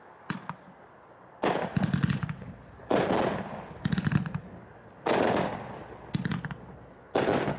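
Hot Shot Eternity 500-gram firework cake firing: a series of sharp bangs every second or two as shells burst overhead, several of them trailed by a rapid crackle.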